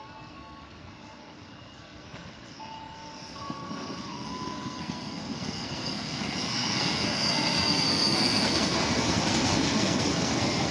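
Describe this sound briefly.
KRL CommuterLine electric commuter train pulling into the platform.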